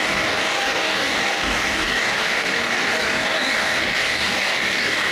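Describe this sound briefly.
Band sawmill running unloaded, its blade and drive running steadily with a constant high whine over a machine hum.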